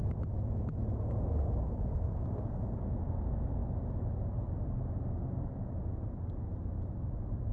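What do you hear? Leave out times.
Wind rumbling on a body-worn camera's microphone outdoors.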